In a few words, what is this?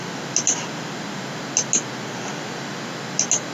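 computer mouse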